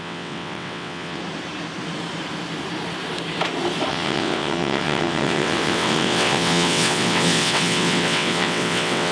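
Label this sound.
steam train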